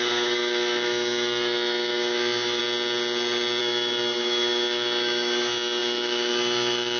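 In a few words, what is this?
TIG welding arc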